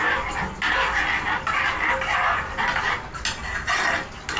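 Metal spoon stirring a thick rice-and-milk mixture in a small metal saucepan, scraping the pot in repeated strokes from shortly after the start, with a couple of sharp clinks of spoon on pot.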